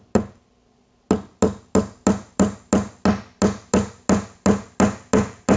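A hammer driving a 1¼-inch nail through the wooden top bar of a Langstroth beehive frame into the end bar. Two light starting taps, then a steady run of sharp strikes at about three a second.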